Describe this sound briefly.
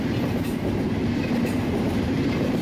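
Diesel freight train approaching with its engines humming.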